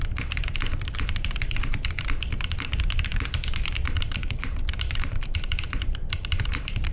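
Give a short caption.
Fast, continuous typing on a mechanical keyboard fitted with Gateron FC switches and GMK Deep Navy doubleshot keycaps: a dense run of key strokes, broken by a couple of brief pauses.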